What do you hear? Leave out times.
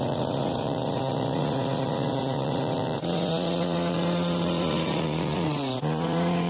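Gas chainsaw carving wood, its engine revving up to high speed and dropping back to idle again and again as the bar tip cuts detail into the log.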